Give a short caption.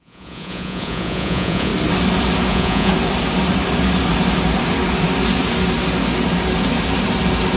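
A kitchen fan runs with a steady whooshing hum.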